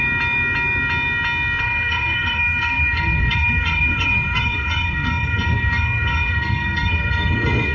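Railroad crossing warning bell ringing steadily at an even, rapid rhythm while the gates are down and the lights flash, over a low rumble that grows slightly louder toward the end.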